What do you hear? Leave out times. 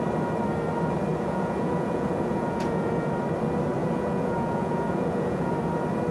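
Steady drone of jet engines and rushing air in flight, heard from aboard an aircraft, with a steady whine on top.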